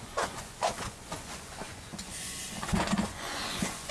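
Light metallic clicks of a steel rim-latch case and its small parts being handled, with one heavier thump about three seconds in as the case is turned over and set down.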